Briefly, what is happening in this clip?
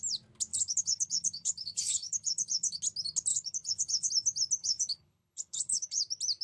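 Ruby-cheeked sunbird singing.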